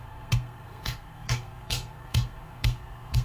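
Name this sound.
hand clap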